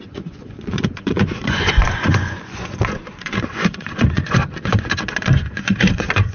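Irregular plastic clicks, knocks and short scrapes as a car's body control module is worked off its mounting clip and pulled down out of its bracket under the dashboard.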